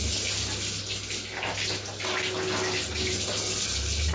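Kitchen tap running into a sink as green peppers are rinsed by hand, with light splashing and one short knock near the end.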